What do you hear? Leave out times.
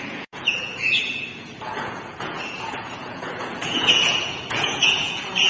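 Table tennis rallies: the ball clicking off bats and table in quick separate strikes, mixed with short high squeaks.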